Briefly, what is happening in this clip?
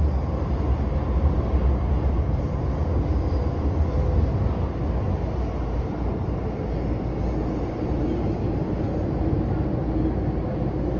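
MTR M-Train electric multiple unit running, heard from inside the car: a steady loud rumble of wheels and traction equipment.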